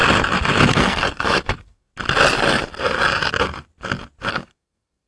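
Handling noise close to the camera's microphone: loud, rough scraping and crunching of the camera on ice. It comes in two long stretches and two short bursts, then stops abruptly about four and a half seconds in.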